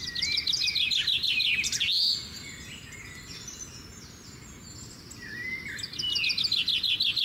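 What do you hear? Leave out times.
Songbirds singing faintly.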